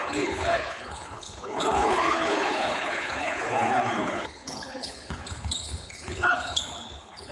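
Live gym sound from a basketball game: a ball dribbling on the hardwood floor while players and spectators call out, the voices echoing in the hall. The voices grow louder and busier for a few seconds starting about one and a half seconds in.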